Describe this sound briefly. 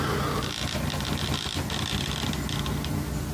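Model of the SNCF 232 U 1 streamlined steam locomotive running slowly along the track. Its electric motor hums steadily under scattered clicks and scratchy hissing from the wheels and mechanism on the rails.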